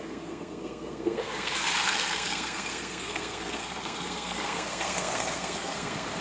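Pancit canton noodles with cabbage, carrots and ground meat sizzling in a frying pan. The sizzling is faint at first, then louder and steady from about a second in, just after a light click.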